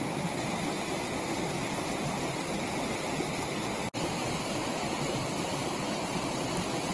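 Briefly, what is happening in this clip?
Shallow mountain river running steadily over rocks, the rush of water spilling through a rocky riffle into a pool.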